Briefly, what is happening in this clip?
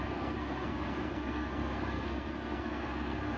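Plasser & Theurer APT 1500 RA rail-welding machine's engine running steadily, with an even mechanical hum.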